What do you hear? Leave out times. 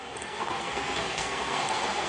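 A passing vehicle makes a steady rushing noise that grows gradually louder.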